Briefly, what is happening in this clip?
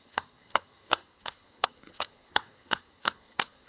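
Wetterlings axe chopping along the edge of a split spruce billet held on a stump.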